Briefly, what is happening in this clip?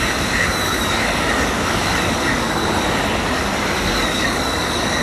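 A train running past on the station tracks.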